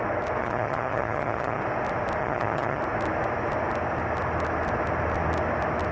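Steady background noise with a faint low hum and a thin steady tone, with faint regular ticks riding on top. No speech.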